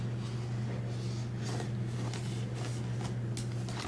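Clear plastic blister packaging of an action figure being handled, crinkling with scattered small clicks and a few sharper clicks near the end, over a steady low hum.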